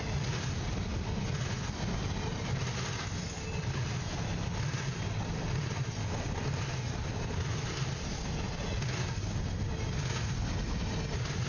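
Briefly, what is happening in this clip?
Empty double-stack intermodal well cars rolling past close by: a steady rumble and clatter of steel wheels on the rails, with short high-pitched squeals now and then.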